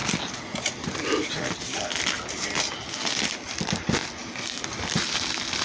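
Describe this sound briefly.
Rustling of a bedspread and handling noise on the phone, with irregular clicks and crinkles.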